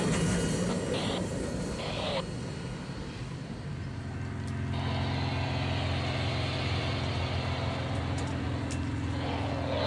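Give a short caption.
Freight train of refrigerated boxcars rolling past close by: a steady rumble and clatter of steel wheels on the rails.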